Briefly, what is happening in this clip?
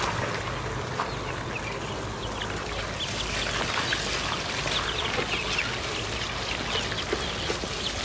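Chickens clucking in a farmyard.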